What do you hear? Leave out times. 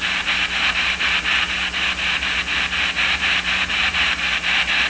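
P-SB7 spirit box sweeping down the FM radio band.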